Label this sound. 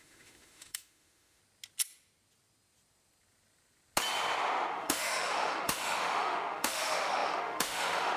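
pistol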